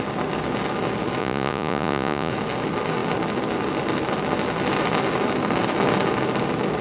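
Bunsen burner gas flame burning steadily under a porcelain crucible, a continuous even rushing hiss with no breaks.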